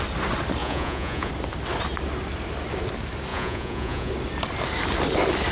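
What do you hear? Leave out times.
A cricket singing a steady high-pitched trill, with occasional soft footsteps and rustling of plants.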